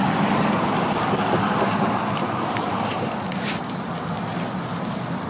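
Hamburger patty sizzling on a grate over a lit charcoal chimney starter, with scattered faint crackles and pops as fat drips onto the coals.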